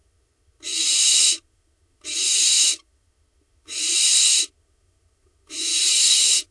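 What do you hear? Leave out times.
Young barn owls giving their rasping, hissing begging calls.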